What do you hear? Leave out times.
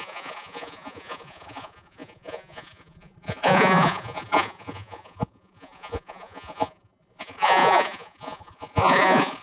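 Bubble wrap being folded and pressed by hand, crinkling.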